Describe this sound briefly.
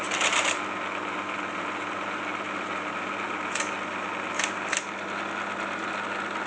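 Friden Flexowriter mechanism chattering rapidly in bursts, stopping and restarting several times.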